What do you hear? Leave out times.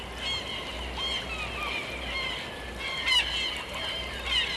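Birds calling: many short, overlapping chirps and honks that glide up and down in pitch, over a steady low rumble.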